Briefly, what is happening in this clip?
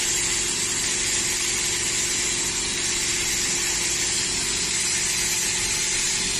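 Automatic laser welding machine at work on a battery pack: a steady machine hum under a hiss.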